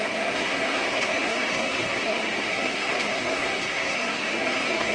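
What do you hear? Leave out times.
Electric stand mixer running steadily, its beater whisking cake batter of flour, eggs, sugar and oil in a stainless steel bowl: an even motor whine.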